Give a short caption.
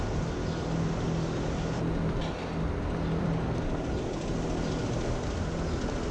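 Steady mechanical drone with a constant low hum running through it, from machinery running in a dairy barn.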